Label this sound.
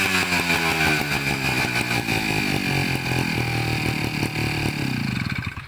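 water pump engine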